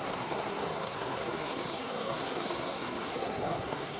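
Zippo torch lighter's jet flame hissing steadily while it is held on a piece of fatwood to start a campfire.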